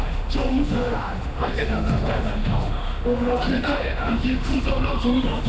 行政院, Taiwan - occupied the Executive Yuan
Student activism, Walking through the site in protest, People and students occupied the Executive Yuan
Taipei City, Taiwan, 23 March, ~22:00